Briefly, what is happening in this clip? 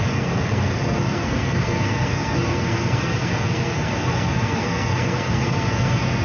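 Steady low rumble and hiss with a faint thin whine held throughout, even and unchanging, like ventilation or room machinery noise.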